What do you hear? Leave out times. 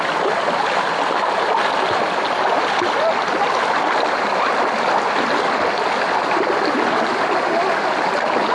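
Shallow mountain stream running over stones, a steady rushing with many small splashes and ticks of water.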